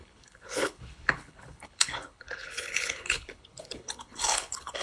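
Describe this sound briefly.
Close-miked chewing and wet mouth sounds of a person eating spicy beef bone marrow, irregular smacks and clicks, with a metal spoon scooping the soft marrow out of sawn beef bone sections.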